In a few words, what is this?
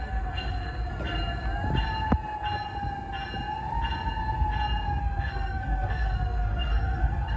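train bell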